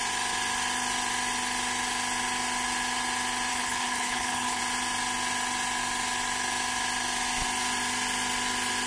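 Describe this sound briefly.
Hydraulic plate flipping machine's power unit whining steadily as its steel arms lower.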